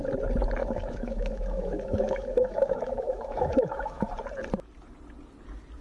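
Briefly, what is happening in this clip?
Muffled underwater sound of net fishing at night.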